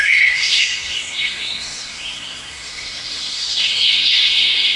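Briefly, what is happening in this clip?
Songbirds singing.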